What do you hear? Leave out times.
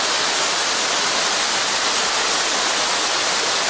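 Steady rush of a waterfall splashing down a rock face.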